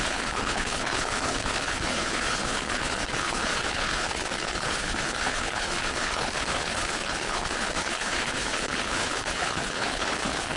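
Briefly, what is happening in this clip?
Steady, even hiss of rushing water from a muddy stream in flood after heavy rain.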